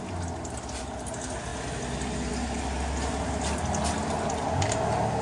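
Automatic transmission fluid draining in a thin, steady stream from the drain-plug hole of a GM 5L40E transmission's oil pan, pouring continuously into the catch container below.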